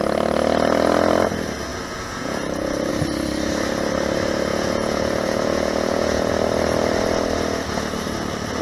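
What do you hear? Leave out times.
Lifan 250 four-stroke pit bike engine being ridden hard. The pitch climbs and breaks off at gear changes, holds steady under throttle and eases down, with a couple of quick rev blips.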